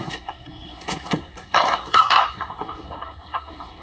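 Clicks and knocks from handling the Mercury four-stroke outboard's lower unit while it is lifted up to the midsection. A sharp clunk comes about two seconds in, with a brief buzzy squeak around it and light ticking after.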